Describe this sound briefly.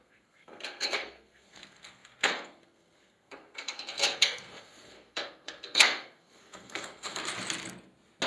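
Steel bolts, washers and small gearbox parts being handled, shaken in their bags and set down on a metal sheet: irregular clinks and knocks mixed with the rustle of packaging.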